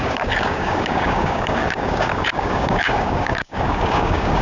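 Strong wind blowing across the microphone aboard a small yacht under sail, with the wash of water along the hull and scattered sharp clicks and rattles. The sound cuts out for an instant about three quarters of the way through.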